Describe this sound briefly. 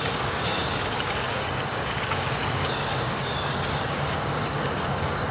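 Outdoor ambience.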